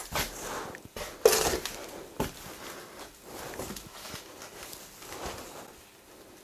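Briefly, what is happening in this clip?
Several sharp knocks and thuds in quick succession.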